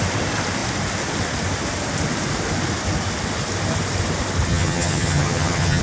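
Steady monsoon rain falling, an even hiss, with a few low gusts of wind buffeting the microphone near the end.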